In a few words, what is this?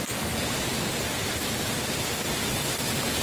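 background hiss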